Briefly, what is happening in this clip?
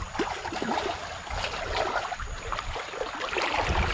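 Shallow water splashing and sloshing around a person wading in boots, with a net dipping in it.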